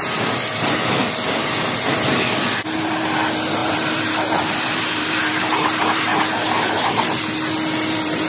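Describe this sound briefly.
Water jet from a hand-held trigger spray nozzle hissing steadily as it rinses a car's painted body panels and rear spoiler.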